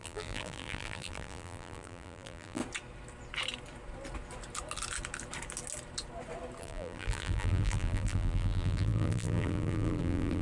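Crab shells cracking and clicking as boiled crab is pulled apart by hand and eaten, a scattered string of sharp snaps and clicks. About six and a half seconds in, a low, steady engine rumble comes in and becomes the loudest sound.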